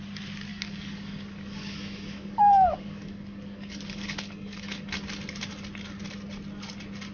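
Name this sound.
cat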